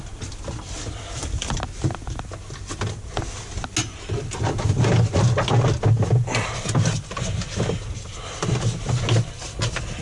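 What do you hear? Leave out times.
Hard plastic center console of a Polaris RZR XP 1000 being worked loose and lifted out: irregular clicks, knocks and scraping of plastic on plastic.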